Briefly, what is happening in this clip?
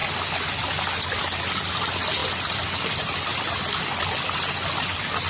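Water trickling steadily, an even unbroken rush with no distinct splashes.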